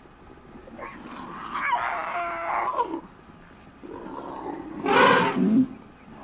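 African elephant calf stuck in mud, screaming in distress: two loud calls, the first about one and a half seconds in and lasting over a second, the second, louder and harsher, about four and a half seconds in.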